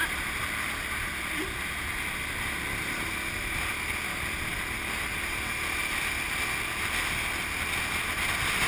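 Steady rush of wind and road noise on a moving motorbike, a little louder near the end.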